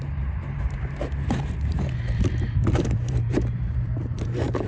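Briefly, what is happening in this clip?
Knife blade slicing the packing tape along the seam of a cardboard box, a run of short scrapes and clicks, over a steady low hum.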